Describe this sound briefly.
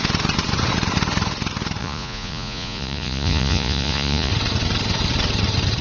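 Homemade circular saw bench driven by a belt from a single-cylinder stationary engine, ripping waru (sea hibiscus) wood into battens. The engine runs continuously while the cutting noise swells and eases as boards are fed through the blade.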